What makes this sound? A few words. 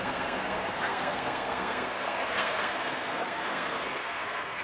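steam train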